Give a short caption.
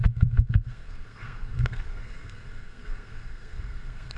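River white water rushing past a kayak, heard as a steady low rumble on a helmet-mounted GoPro 3 in its waterproof housing.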